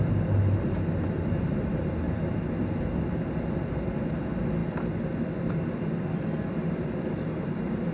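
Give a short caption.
Cabin noise of a Boeing 737-800 rolling out on the runway after landing.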